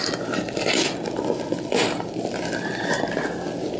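White paper wrapping being torn open and crinkled by hand, with two sharp rips about a second apart and soft rustling in between.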